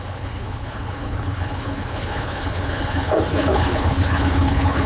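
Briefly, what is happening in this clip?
A lash-up of Union Pacific diesel-electric locomotives approaching and drawing level, their engines a steady low drone that grows louder throughout.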